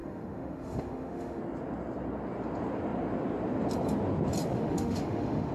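Low rumble of a passing vehicle, growing steadily louder, with a click about half a second in and a few light ticks near the middle.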